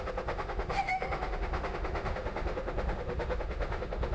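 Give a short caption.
Narrow-gauge steam tank locomotive No. 8 of the Vale of Rheidol Railway, Llywelyn, a 2-6-2T, working a train with a steady rhythmic exhaust beat.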